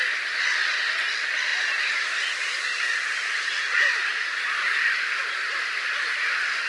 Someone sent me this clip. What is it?
Bowers Marsh SoundScape
Soundscape recorded at Bowers Marsh, Essex, UK in the early afternoon of 24/06/2022. Black-headed gulls can be heard throughout. Other birds include greylag goose, Canada goose and coot, plus some others.
This was a very windy day.
Recorded with a parabolic mic attached to a Zoom F6.
ambient, birds, nature, RSPB